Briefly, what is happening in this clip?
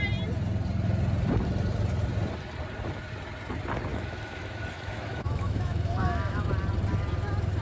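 Wind buffeting the phone's microphone over the road noise of an open golf cart in motion.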